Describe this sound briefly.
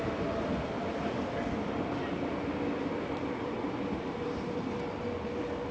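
SBB ICN (RABDe 500) electric tilting train running past, its wheels rumbling on the rails under a steady whine.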